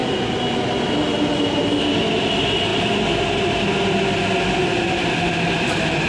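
Hyderabad Metro electric train pulling into the station and slowing, with a steady rumble and a whine of several tones that slowly falls in pitch as it decelerates.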